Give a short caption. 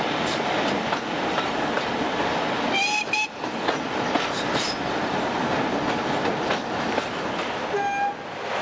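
Railway coaches running along the track, with steady wheel and rail noise and clatter over the rail joints.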